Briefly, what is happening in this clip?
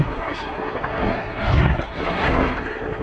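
Fast river water rushing around a wading angler, with wind buffeting the microphone in uneven gusts.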